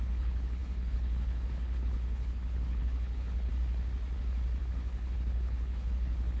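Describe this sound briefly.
Steady low hum with faint hiss, unchanging throughout: the background noise of an old film soundtrack.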